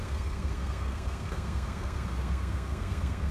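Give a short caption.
A charter fishing boat's engines running steadily at low speed, a constant deep rumble, with wind and water noise over it.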